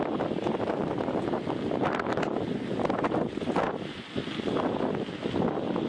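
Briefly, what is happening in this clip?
Wind buffeting the microphone of a camera on a moving bicycle, rising and falling in gusts.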